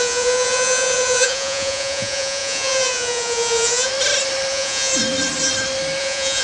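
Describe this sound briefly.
Dremel rotary tool on a flex shaft, its burr grinding into wood: a steady high whine over a rasping grind.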